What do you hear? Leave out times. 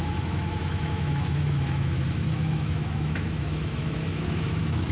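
Steady engine and road rumble of a moving vehicle, heard from inside it, with a few faint clicks along the way.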